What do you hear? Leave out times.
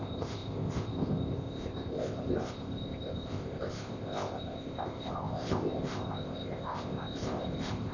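NZR Ja-class steam locomotive 1271 drifting slowly in with its train.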